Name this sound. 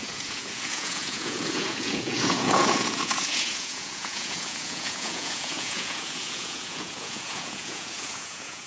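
skis on snow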